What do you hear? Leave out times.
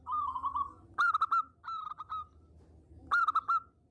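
Local-type zebra dove (perkutut) singing.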